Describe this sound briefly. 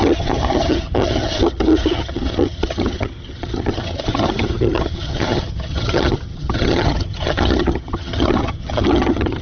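Plastic toy sand roller scraping and crunching over damp sand, crushing moulded sand shapes: a loud, irregular gritty rattle.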